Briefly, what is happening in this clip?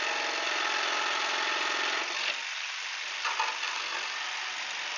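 Cordless jigsaw cutting through a wooden board, the motor and reciprocating blade running steadily.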